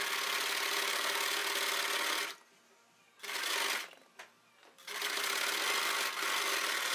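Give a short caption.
Home electric sewing machine stitching a seam through velvet fabric, running in three goes.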